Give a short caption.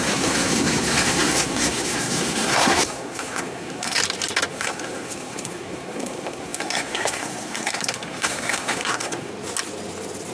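Paint roller rolling porch paint onto rough concrete steps, a run of repeated rubbing strokes.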